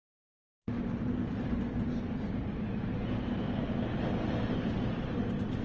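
Storm wind and heavy seas around a tanker ship under way, a loud steady roar with a low steady hum under it, starting abruptly about a second in.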